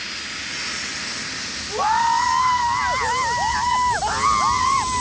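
Steady roar of a jet airliner's engine blast, with several people screaming and shrieking in it from about two seconds in.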